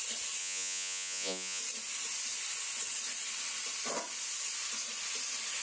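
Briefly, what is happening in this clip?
Shredded vegetables sizzling steadily as they fry in a wok, with three short stirring strokes of a metal spatula.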